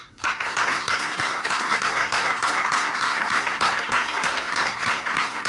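Audience applauding, starting suddenly right after a closing line, with evenly spaced claps standing out about three times a second.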